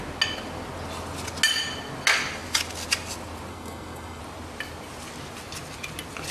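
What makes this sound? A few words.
wrench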